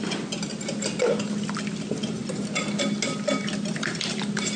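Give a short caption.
Wire whisk beating crepe batter in a glass mixing bowl, the wires clicking and ticking irregularly against the glass.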